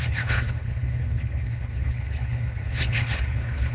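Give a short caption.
A kitchen knife slicing cherry tomatoes held in a gloved hand.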